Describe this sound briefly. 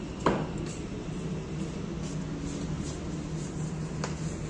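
Several sharp knocks from a casual game of cricket on a stone-tiled floor.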